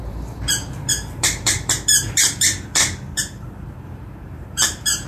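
A dog's squeaky toy squeaking as the dog chews it: about a dozen short, sharp squeaks in an uneven run, most in the first half and two more near the end, over a steady low background rumble.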